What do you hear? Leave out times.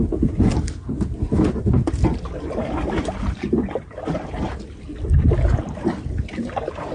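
Water lapping and trickling against the hull of a small canoe, with uneven low knocks.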